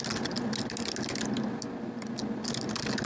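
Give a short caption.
Typing on a computer keyboard.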